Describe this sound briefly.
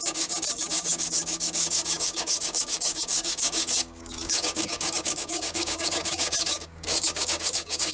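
Sandpaper rubbed quickly back and forth by hand on the edge of a wooden shelf board, in runs broken by several short pauses.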